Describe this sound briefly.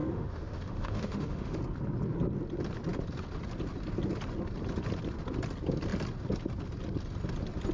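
Kawasaki KLX140G dirt bike's single-cylinder four-stroke engine running under way, with wind noise on the microphone.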